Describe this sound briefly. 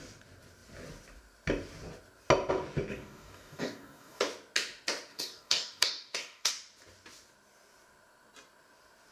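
Wooden rolling pin knocking and rolling on a wooden pastry board as dough is rolled out.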